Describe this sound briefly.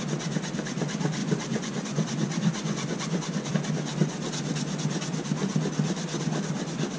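Green cloth pad scrubbed in quick back-and-forth strokes over a small brass scale plate.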